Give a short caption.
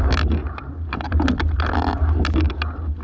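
Racing single scull under way, heard from a camera mounted on the boat: water rushing and splashing around the hull and oar blades, with frequent sharp knocks from the oars and rigging, over a steady low rumble.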